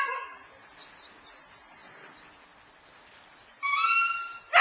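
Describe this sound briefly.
A dog barks and whines.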